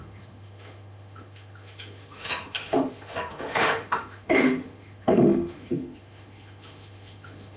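Wooden ice-pick handle sections with plastic end caps being taken out of a fabric case and laid on a table: cloth rustling and a series of knocks and clatters between about two and six seconds in.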